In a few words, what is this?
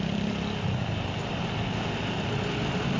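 jet engine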